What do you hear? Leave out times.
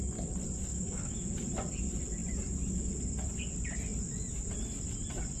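Insects droning in a steady, high-pitched chorus, with a low background hum beneath.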